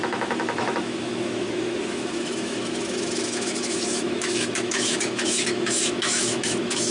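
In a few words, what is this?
grill scraper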